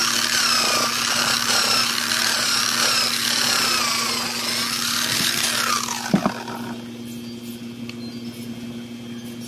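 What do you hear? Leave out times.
Electric angle grinder fitted with a wool buffing pad running at speed.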